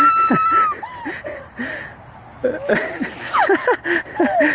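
A person's long high-pitched squeal breaks off about a second in, followed by scattered short laughs and yelps from someone spinning on a playground spinner.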